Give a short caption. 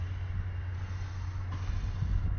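Water sloshing and splashing around a camera held at the surface, in short bursts over a steady low hum.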